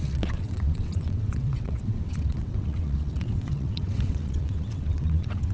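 Baby monkeys eating peeled fruit while fingers peel more: soft, scattered little clicks and smacks over a low steady rumble.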